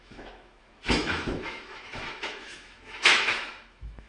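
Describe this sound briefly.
Bumps and scrapes of someone handling tools and materials.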